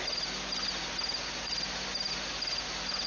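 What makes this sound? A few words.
cricket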